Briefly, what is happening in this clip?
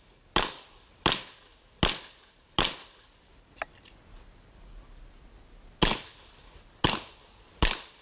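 Springfield XD(M) 5.25 pistol fired about twenty times through an IPSC course of fire: quick pairs and short strings of shots.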